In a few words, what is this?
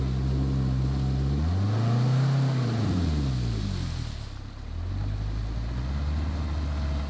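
outboard motor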